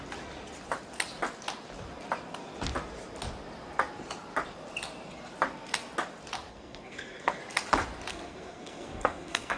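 Table tennis ball in a long rally, sharp clicks about three a second as it strikes the rackets and bounces on the table. Crowd noise in the hall rises near the end.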